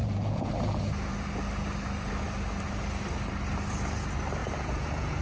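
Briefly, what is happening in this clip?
A four-wheel-drive vehicle's engine running steadily.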